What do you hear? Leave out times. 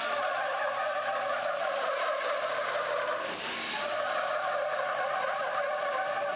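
Two diesel pickup trucks pulling against each other at full throttle, engines running hard under heavy load with tires spinning on the dirt.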